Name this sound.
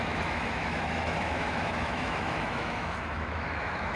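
traffic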